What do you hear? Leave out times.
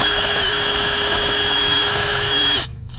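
Cordless drill turning a twist bit into a steel gate post.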